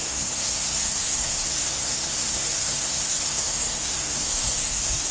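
A steady high hiss with no distinct calls in it, cutting off abruptly near the end.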